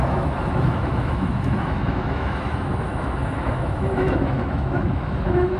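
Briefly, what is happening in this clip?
Cabin noise of an E233-series electric commuter train running at speed: steady wheel-on-rail noise.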